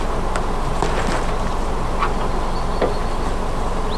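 A few sharp knocks and clanks, the loudest about a second in, as a light steel box trailer is handled and rolled toward a car's tow bar, over a faint steady hum. A few short high chirps come near the end.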